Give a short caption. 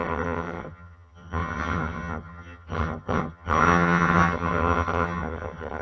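Radio-controlled speedboat's motor, heard from a camera mounted on the boat, with water rushing along the hull.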